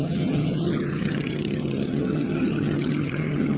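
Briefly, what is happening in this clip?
Sport motorcycle engines running and revving as the bikes ride along, the pitch rising and falling.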